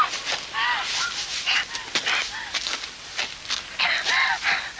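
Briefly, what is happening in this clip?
Birds calling: repeated short calls that rise and fall in pitch, in two bunches, with a few sharp clicks in between.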